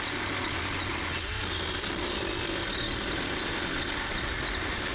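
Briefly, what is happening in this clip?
Kobalt 40-volt cordless electric chainsaw cutting through a felled tree's log, the motor and chain running as it bucks the wood.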